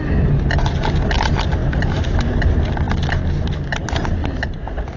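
Violent storm wind buffeting a car, a heavy low rumble with scattered sharp clicks and knocks of things striking it; it eases near the end.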